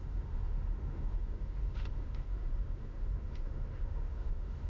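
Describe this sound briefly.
Car driving slowly, heard from inside the cabin: a steady low rumble of engine and road noise, with a few faint ticks.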